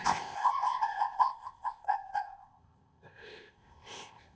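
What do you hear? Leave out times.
A person laughing hard in fits: breathy, wheezing gasps.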